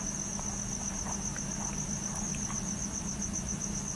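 A cricket trilling steadily: a high, thin chirp pulsing evenly several times a second, over a low hum.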